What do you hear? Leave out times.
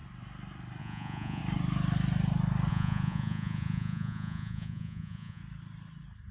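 A motor vehicle's engine passing by.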